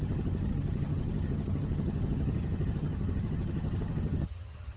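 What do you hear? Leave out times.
Yamaha XT660R's single-cylinder four-stroke engine idling loud and steady through a newly fitted TRS aftermarket exhaust, run briefly so the exhaust joint heats and seals.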